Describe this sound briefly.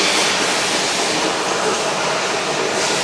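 Metal lathe running steadily with a steel disc spinning in its chuck, a continuous mechanical noise.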